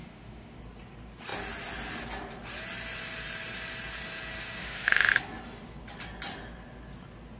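Power screwdriver running screws into a metal bird cage frame, its motor humming steadily, then a short loud rapid rattle about four and a half seconds in, with a few lighter clicks after.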